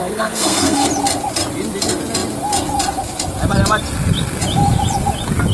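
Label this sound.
bird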